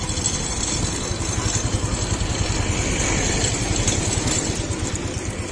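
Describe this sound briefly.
Motorcycle engine running steadily as the bike rides slowly along a street, heard from on the motorcycle itself.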